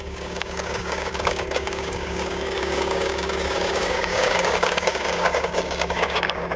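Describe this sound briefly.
Toy RC race car's small electric motor and gears whirring as it drives, with many small clicks over the whir.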